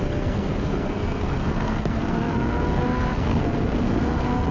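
Kawasaki ZX-10R's inline-four engine pulling hard under acceleration, its pitch climbing steadily as speed rises, over heavy wind rush on the microphone.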